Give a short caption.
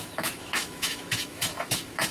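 Pestle pounding in a stone mortar, crushing chili sauce ingredients.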